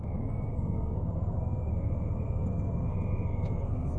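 Steady low rumble of a vehicle being driven along a dirt road, heard from inside the cabin: engine and road noise.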